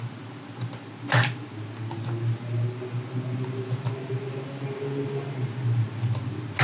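Computer keyboard keystrokes and mouse clicks: a handful of short, separate clicks, the two loudest about a second in and near the end, over a faint steady background hum.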